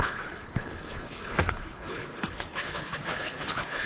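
Footsteps on a steep stone-and-grass trail, a few separate steps about a second apart, over a steady high-pitched hum.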